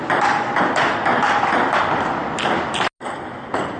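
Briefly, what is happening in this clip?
Table tennis rally.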